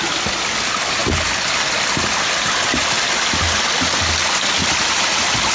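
Small mountain stream running over mossy rocks, a steady rush of water, with a few soft low thumps scattered through it.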